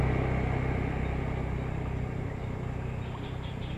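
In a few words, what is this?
vehicle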